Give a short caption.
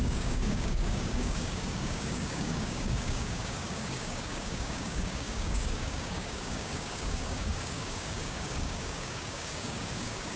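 Steady rain with thunder rumbling several times.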